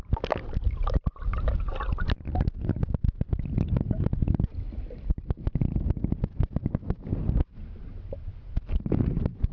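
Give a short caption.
Water gurgling and rushing over a submerged ION Pro action camera's microphone, a dense muffled rumble with crackling clicks as it moves through the water.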